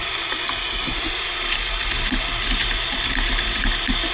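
Hand-smoothing of a wooden casting pattern on a workbench: faint rubbing over a steady hiss, with a few sharp taps and clicks in the second half.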